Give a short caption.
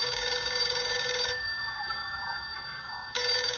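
Telephone ringing.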